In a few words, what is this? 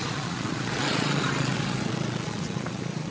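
engine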